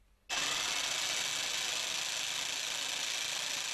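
Einhell 18 V cordless jigsaw switched on about half a second in and running steadily with no load, its blade stroking in free air on the maximum pendulum setting.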